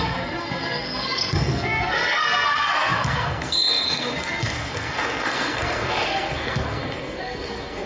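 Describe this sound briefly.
A volleyball being hit and bouncing on a wooden gym floor during a rally.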